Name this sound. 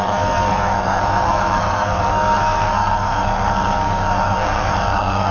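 paramotor engine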